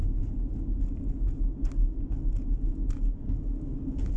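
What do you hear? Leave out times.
Steady low rumble of a car's engine and tyres on the road, heard from inside the cabin while driving.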